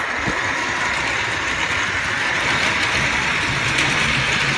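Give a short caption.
Model train running on a DC layout: the steady whir of the locomotive's small electric motor and the rumble of wagon wheels on the track.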